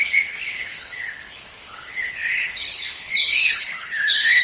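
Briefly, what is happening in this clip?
Several small songbirds chirping and singing in quick, overlapping phrases, with two short lulls.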